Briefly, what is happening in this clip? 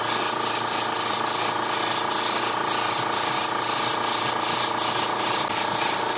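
Compressed-air tool hissing steadily.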